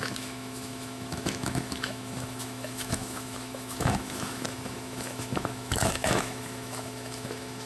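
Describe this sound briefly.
An English setter gnawing and crunching on a large bone.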